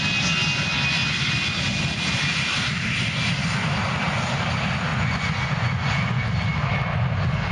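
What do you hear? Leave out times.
Jet engines of an easyJet Airbus airliner spooling up for takeoff.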